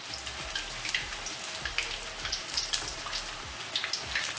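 Flat, puri-like snack discs deep-frying in hot oil in a steel kadai: a steady sizzle with many scattered crackles and pops.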